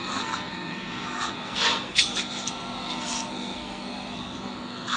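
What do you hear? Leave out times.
Electric hair clippers running with a faint, steady hum as they cut short hair at the back and sides of a head.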